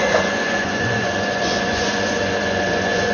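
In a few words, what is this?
spatula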